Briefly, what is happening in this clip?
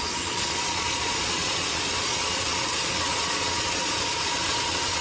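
Homemade band sawmill running steadily, its blade cutting lengthwise through a teak beam with a steady hiss and a faint steady tone.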